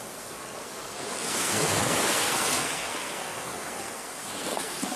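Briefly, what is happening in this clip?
Sea waves breaking on the shore.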